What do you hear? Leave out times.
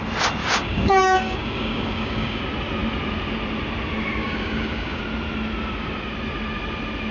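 Metro train pulling into an underground station.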